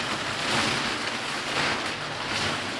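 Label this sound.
plastic wrap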